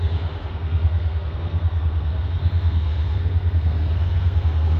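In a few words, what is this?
freight train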